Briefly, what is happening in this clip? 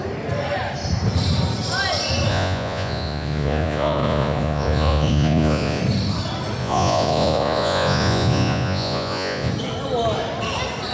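A basketball bouncing on a hardwood gym floor, with players' and spectators' voices in a large gym hall.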